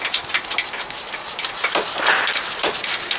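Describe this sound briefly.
Metal clinks, clanks and rattles as a steel ProPride trailer-hitch shank is handled and worked in the vehicle's receiver, coming in scattered bursts, with a few single sharp cracks among them.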